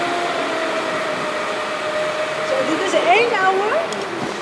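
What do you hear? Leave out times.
A motorised stunt winch hauling a performer on a wire line.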